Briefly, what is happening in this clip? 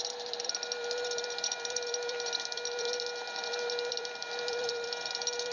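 Sichuan peppercorns sizzling and crackling in hot oil in a frying pan as they are fried until they blacken.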